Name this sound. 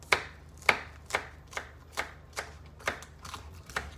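knife chopping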